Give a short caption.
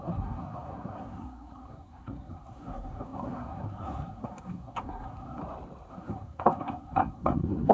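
Wind buffeting the microphone on a small boat at sea, over a rough wash of water and hull noise.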